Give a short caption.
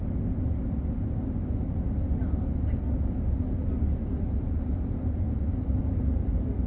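Scania Higer Fencer F1 Integral battery-electric bus running.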